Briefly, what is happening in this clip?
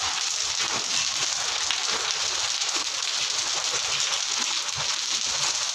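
Heavy rain mixed with hail pelting a tiled rooftop terrace and its metal railings, a steady dense patter.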